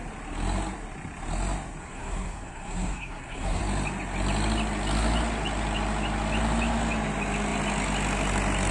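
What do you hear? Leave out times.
Backhoe loader's Kirloskar diesel engine running under load as the front bucket pushes and scoops soil. Its pitch rises and falls as the engine is revved and eased, with a few short dips in level.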